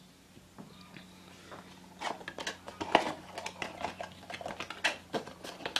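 Cardboard perfume box being handled, with a few faint taps at first. From about two seconds in comes a quick run of crisp clicks and scrapes. A steady low hum runs underneath.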